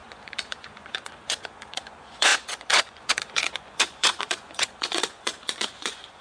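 Freezer tape pulled off its roll in short tugs and torn: a run of irregular sharp crackles and snaps, sparse at first, then denser and louder from about two seconds in.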